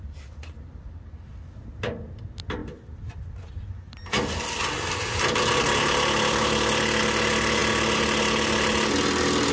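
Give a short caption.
Milwaukee cordless impact driver with a 10 mm socket hammering a bolt on a van's frame rail.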